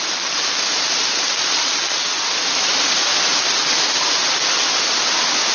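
Gentle wind blowing through grass and leaves, a steady, even hiss.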